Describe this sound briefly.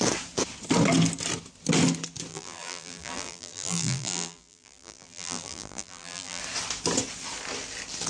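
Repeated thuds, knocks and clatters of bottles and plastic containers being flipped and landing on a stone kitchen countertop. Several louder sounds with a pitch to them come in between.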